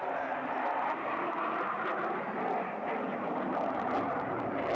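Loud, steady jet roar from a McDonnell Douglas F-15E Strike Eagle's twin turbofan engines as the fighter flies its display with afterburners lit.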